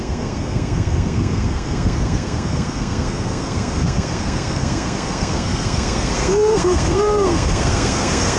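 Ocean surf washing and breaking around the microphone, with wind buffeting it in a steady low rumble. Late on, a brief call of two or three short rising-and-falling notes rings out over the surf.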